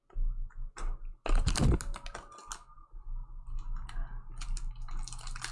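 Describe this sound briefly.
Crinkling and rustling as cellophane-wrapped trading card packs are torn open and the cards handled.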